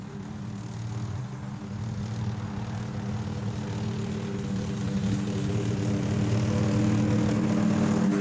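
Lawn mower engine running steadily, growing louder as it comes closer and loudest near the end, then easing off slightly.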